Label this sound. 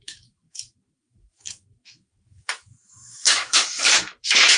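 clicks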